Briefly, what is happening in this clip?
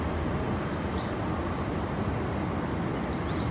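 Outdoor ambience: a steady low rumble of wind or distant traffic, with a few faint, short, high bird chirps scattered through it.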